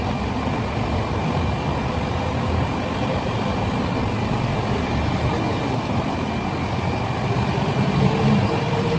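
A steady low rumble, like an engine or traffic, with a faint steady high whine over it; a low hum grows louder over the last couple of seconds.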